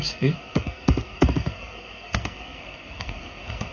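Computer keyboard keystrokes and mouse clicks: a handful of separate sharp taps in the first two and a half seconds as a command is typed and objects are picked, then quiet room noise.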